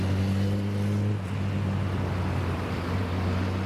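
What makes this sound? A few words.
vehicle engine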